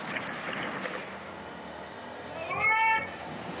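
A single loud, high-pitched shout about three seconds in, rising in pitch and then held briefly, over a low street-noise background with a few faint sharp cracks in the first second.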